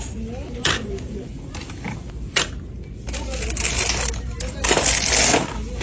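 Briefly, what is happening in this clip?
Plastic toiletry tubes and bottles handled and set into a plastic shopping cart, with a few sharp taps.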